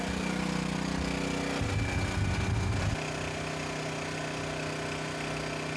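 A small engine running steadily with an even drone. About two seconds in there is a rough low rumble lasting just over a second, and after it the drone carries on at a slightly lower pitch.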